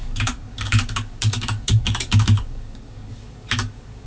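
Typing on a computer keyboard: a quick run of key clicks for about two and a half seconds, then a pause and one last keystroke near the end.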